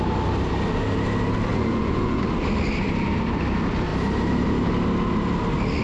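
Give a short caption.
270cc kart engine running hard on a lap, heard from the driver's seat.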